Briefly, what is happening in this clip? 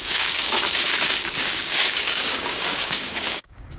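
Dry leaf litter and stiff coverall fabric rustling and crinkling as people shift and sit down on the forest floor, with many short sharp crackles.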